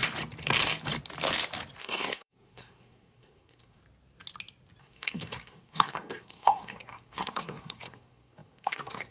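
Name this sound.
slime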